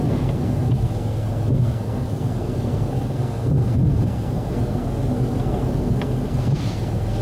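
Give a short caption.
Car engine running steadily, heard from inside the cabin as a low, even hum, with a few light knocks.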